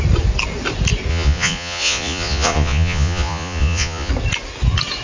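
Eating sounds at close range: a person chewing a mouthful of rice and fish, with irregular small sharp clicks as fingers scrape and gather rice on a steel plate.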